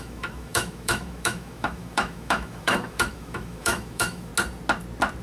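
A metal spoon tapping against a metal muffin tin, a sharp clink about three times a second, as batter is knocked off the spoon into the cups.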